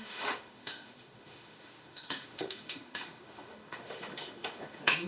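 Forks and knives clinking against plates and dishes at a table, in scattered sharp clicks; the loudest comes near the end.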